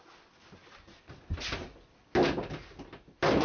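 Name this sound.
shower panel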